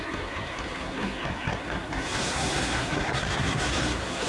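Low steady rumble of a running engine, with a hiss that grows about two seconds in and a few soft clicks a little after three seconds.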